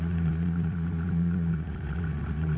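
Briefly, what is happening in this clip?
Onboard sound of an FPV model plane's electric motor and propeller.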